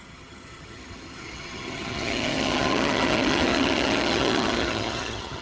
Sound effects > Vehicles
Tram 2025-10-27 klo 20.13.01
Finland, Public-transport, Tram